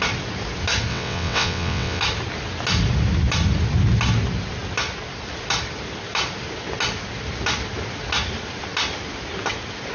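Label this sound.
machete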